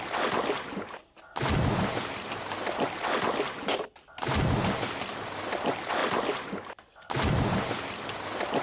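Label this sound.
toy truck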